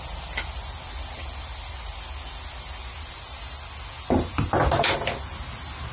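A quick run of sharp knocks and clicks about three and a half seconds in, and one more near the end, over a steady hiss: tools or parts being handled during work on the tractor's steering.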